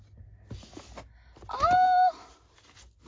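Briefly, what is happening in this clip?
Cardboard shipping box being handled and opened by hand: rustling, scraping and tearing of packing tape and paper.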